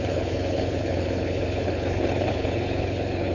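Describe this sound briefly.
Motorcycle engines running at low revs, a steady even drone with a few light knocks.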